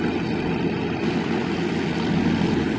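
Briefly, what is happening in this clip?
Shantui SD16E crawler bulldozer's diesel engine running steadily as the machine drives, rising and falling in loudness as it works.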